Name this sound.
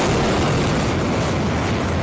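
rocket launch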